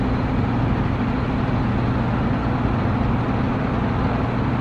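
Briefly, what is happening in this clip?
Boeing 747-400 freighter's four jet engines running at idle as the aircraft slows and rolls out after landing, a steady low rumble.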